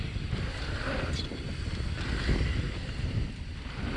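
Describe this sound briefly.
Wind rushing over the action-camera microphone and the tyres of a downhill mountain bike rolling fast on a dry, packed-dirt trail, with scattered clicks and rattles from the bike and loose stones.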